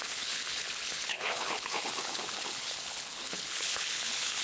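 Salted duck eggs sizzling steadily in hot oil in a wok while a metal spatula flips and breaks them up, scraping against the pan, with a sharp clink about a second in.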